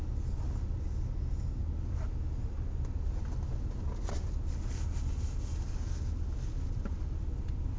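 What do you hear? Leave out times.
Car engine idling, heard from inside the cabin as a steady low hum. Now and then come faint clicks and rustles of someone eating.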